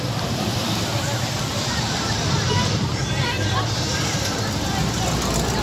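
Classic American cars running as they drive slowly past, a low engine sound under crowd chatter. A C3 Corvette's V8 grows louder near the end as it approaches.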